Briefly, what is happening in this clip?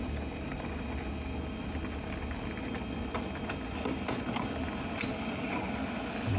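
HP Color Laser MFP 178nw laser printer running as it prints a test page: a steady mechanical hum.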